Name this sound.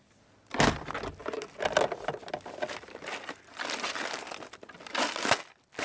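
handling noise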